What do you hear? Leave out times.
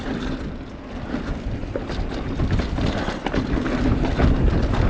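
Wind rumbling on the camera microphone while a mountain bike rides rocky singletrack, with tyres crunching over rock and the bike rattling in quick, uneven clicks.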